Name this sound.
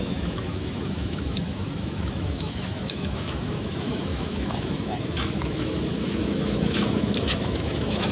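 animal chirps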